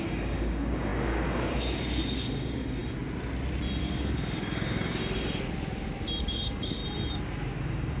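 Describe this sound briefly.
Highway traffic passing close by, trucks and motorbikes, with a steady deep rumble.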